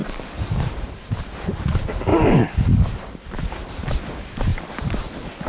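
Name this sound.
footsteps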